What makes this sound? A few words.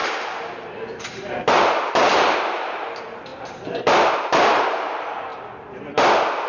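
gunshot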